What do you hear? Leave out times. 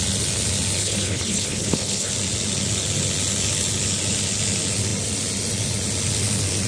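Steady hiss of steam jetting from the cap nozzle of a glass-bottle boiler onto a small homemade turbine, with a sizzling edge.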